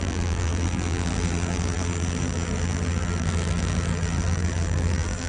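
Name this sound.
engine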